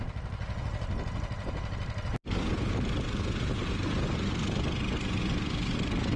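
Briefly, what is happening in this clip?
Small engine of a tracked motorized snow sled starting and running at idle with a rapid, even beat.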